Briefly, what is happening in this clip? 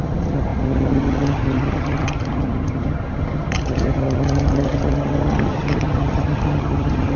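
BMW E36 320i's inline-six engine heard from inside the cabin under hard driving, its note rising and falling repeatedly as it accelerates and changes gear, over steady road noise.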